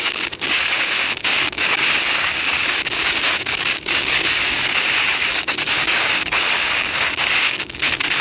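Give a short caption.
Wind buffeting the microphone of a camera on a bicycle coasting fast downhill.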